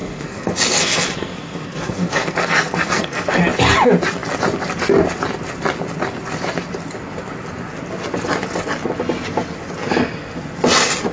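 Silicone spatula stirring and scraping caramel sauce in a metal pan as it bubbles on the heat, giving scattered soft clicks, knocks and pops. The sauce is still thin and is being cooked down to thicken.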